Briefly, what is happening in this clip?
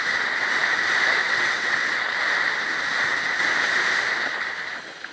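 Wind and water rushing past a windsurfing rig as the board sails over choppy water, heard as a steady hiss with wind on the microphone.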